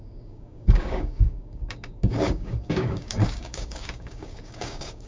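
Hands handling a small cardboard trading-card hobby box: a couple of light knocks about one and two seconds in, then a run of scuffing in the second half.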